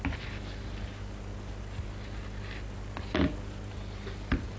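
Small parts and tools being handled on a chipboard worktop: a light click just after the start, then a sharp knock about three seconds in and another about a second later, as pliers are set down and the airsoft trigger housing is picked up and turned. A steady low hum runs underneath.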